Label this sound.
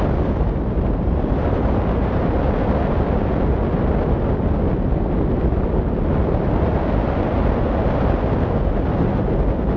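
wind noise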